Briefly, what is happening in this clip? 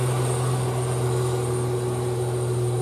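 Diesel engine of a dump truck loaded with rock, pulling steadily up a long climb with a low drone at a steady pitch.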